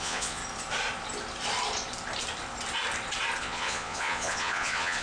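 Two dogs playing, heard faintly: scuffling and light clicks on a tile floor, with a short whimper.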